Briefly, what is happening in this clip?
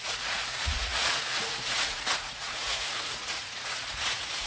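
Cardboard box and tissue paper wrapping being handled.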